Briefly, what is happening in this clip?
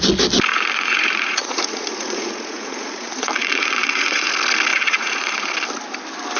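An abrasive pad scrubbing a lubricated forged aluminium piston crown to strip off carbon deposits.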